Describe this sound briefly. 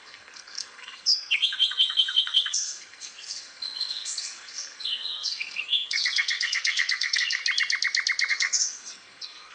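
Several songbirds singing.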